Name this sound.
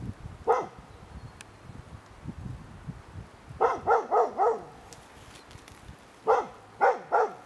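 dog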